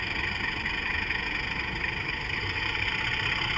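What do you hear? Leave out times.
Model Class 24 diesel locomotive running along the track, its small motor and gears whirring and buzzing, with a fine, fast rattle of wheels on the rails.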